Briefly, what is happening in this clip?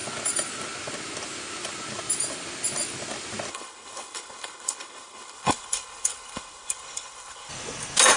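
Spiral metal armour of a flexible electrical cable clicking and rattling in the hands as it is worked with snips at a vise.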